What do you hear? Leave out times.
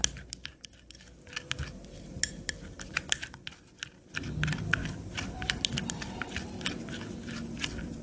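A spoon stirring a thick paste of rice powder, lemon juice and milk in a ceramic bowl, making quick wet scraping and clicking against the bowl.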